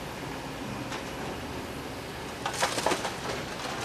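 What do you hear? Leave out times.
Kobelco SK200 hydraulic excavators' diesel engines running steadily while a bucket digs.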